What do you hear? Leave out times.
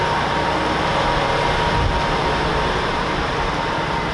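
Diesel tractor unit hauling a flatbed semi-trailer, its engine running as the rig pulls away and drives off.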